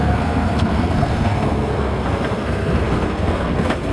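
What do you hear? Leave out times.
Tour vehicle's engine running steadily as it drives along a rough dirt road, with a heavy low drone and occasional knocks from the bumps.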